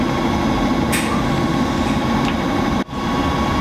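Laboratory high-speed disperser running steadily, its motor humming with one steady tone as the stirring shaft mixes thickened latex paint in a stainless steel pot. The sound drops out briefly about three seconds in.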